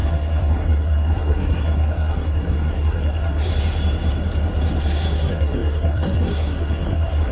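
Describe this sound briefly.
Two diesel-electric locomotives, GM-class GM27 and CLP-class CLP9, moving slowly past with a deep, steady engine throb and steady whine tones.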